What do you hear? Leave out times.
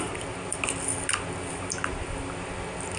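White plastic serving spoon stirring gulaman jelly cubes in cream and milk inside a plastic tub.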